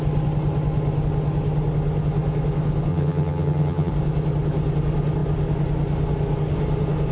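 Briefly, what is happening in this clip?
Semi truck's diesel engine running steadily at highway speed, heard from inside the cab: a strong, even low hum with road noise and no change in pitch.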